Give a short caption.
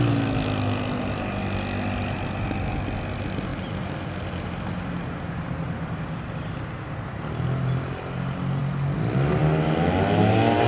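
Yamaha TMAX 530 maxi-scooter's parallel-twin engine, through an Akrapovic exhaust, revving up and down repeatedly.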